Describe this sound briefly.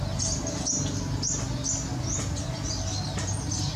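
Small birds chirping: many short, high-pitched chirps in quick irregular runs, over a steady low hum.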